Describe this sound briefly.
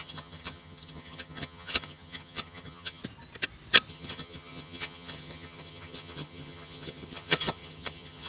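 Irregular clicks and light knocks of hard plastic parts being handled as an H4 LED headlight bulb and its wiring connector are fitted into the back of the headlight housing, with a few sharper clicks among them.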